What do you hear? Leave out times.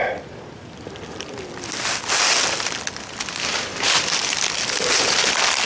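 Dry leaf litter crunching and twigs and brush crackling and snapping as a person pushes on foot through a dense thicket, in irregular bursts with sharp clicks.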